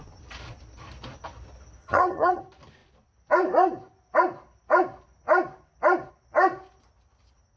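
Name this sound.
dog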